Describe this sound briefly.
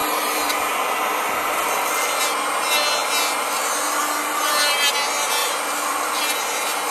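Handheld electric planer running steadily as its cutter head shaves down a wooden oar blank, rounding off the edges of the octagonal stock.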